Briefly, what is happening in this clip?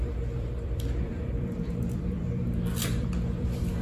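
A small slip of paper being handled and bitten, with faint rustling and a few sharp crackles.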